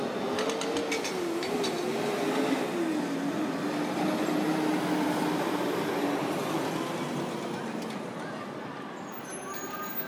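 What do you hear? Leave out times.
Soundtrack of a video of a street protest action, played back over the room's speakers: a dense wash of outdoor noise.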